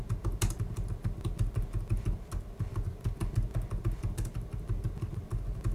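Typing on a computer keyboard: a run of quick, irregular key clicks, with a low hum underneath.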